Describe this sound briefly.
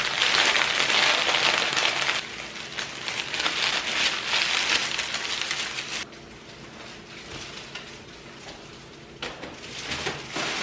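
Crinkling and rustling of a plastic flower-bouquet sleeve being pulled open and handled.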